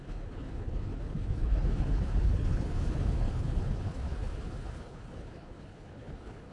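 Ocean surf: a wave rolls in and crashes against the shore rocks. It builds about half a second in, is loudest around one and a half to three and a half seconds in, then washes back and fades.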